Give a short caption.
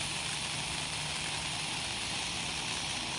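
Dominator Dante's Peak firework fountain spraying sparks.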